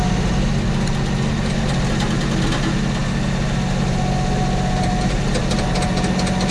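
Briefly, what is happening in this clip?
Kioti compact tractor's diesel engine running steadily, heard from inside the closed cab, with a higher whine above it that comes and goes.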